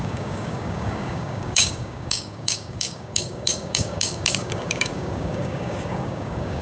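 A Mora knife being batoned through a thin stick with the back of a small hatchet: about ten sharp metal taps, roughly three a second, starting about one and a half seconds in, the first the loudest and the last few fainter. The stick is being split to make a torch.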